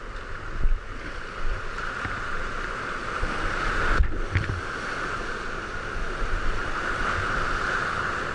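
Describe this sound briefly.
Whitewater rapids rushing and churning around a kayak, heard from a helmet-mounted camera, with water splashing onto it and irregular low thumps throughout.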